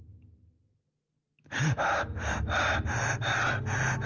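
A low ambient drone fades out, and after a brief silence rapid, heavy panting breaths start, about four a second, as of a frightened person gasping for air.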